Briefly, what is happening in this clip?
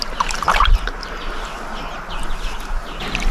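Shallow river water splashing and dripping as a large brown trout is handled in the net and lifted out of the water, with many small splashes and drips over a steady flow of the river.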